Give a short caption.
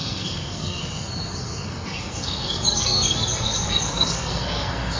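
Birds chirping and trilling in quick high runs, heard faintly over steady background noise.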